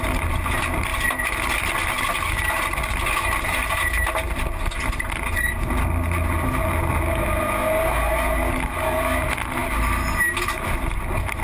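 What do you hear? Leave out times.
Rally car driven hard on a special stage, heard from inside the roll-caged cabin: the engine's pitch rises and falls with the throttle over a heavy low drone of road and drivetrain noise, with many short knocks throughout.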